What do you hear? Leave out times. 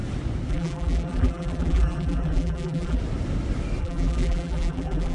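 Steady, loud low rumble of background noise with no clear rhythm.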